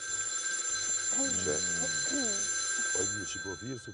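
A telephone bell ringing: one continuous electric-bell ring that starts suddenly and stops a little over three seconds later.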